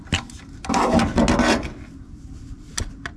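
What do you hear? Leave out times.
A flashlight knocking and scraping as it is worked up among the wiring harness under the truck.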